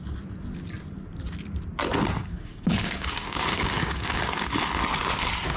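A plastic spice packet crinkling and rustling as it is handled and opened. A sharp rustle comes about one and a half seconds in, then steady crinkling for about three seconds, stopping just before the end.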